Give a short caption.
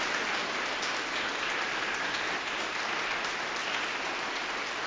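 Audience applauding.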